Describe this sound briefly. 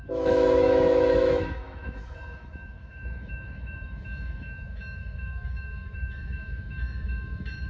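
Air horn of BNSF ES44C4 diesel locomotive 3254, leading a freight train, sounding three blasts.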